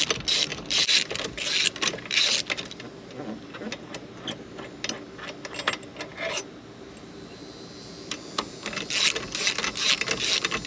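Socket ratchet clicking in quick back-and-forth strokes, backing out the 12 mm exhaust manifold bolts. A run of strokes lasts about three seconds, then it goes quieter, and another run comes near the end.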